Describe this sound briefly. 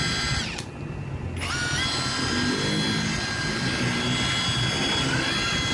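Ingco 20V brushless cordless impact wrench run free with no load in a series of trigger pulls.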